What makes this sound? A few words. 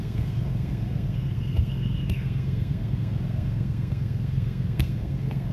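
bird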